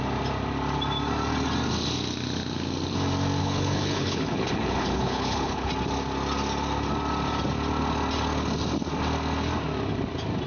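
A small motor vehicle's engine running steadily while riding along a city street, with road and traffic noise.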